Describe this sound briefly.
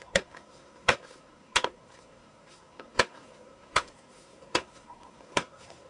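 Clips of a Dell Inspiron 14 5493 laptop's base cover snapping into place as the cover is pressed down along its edges.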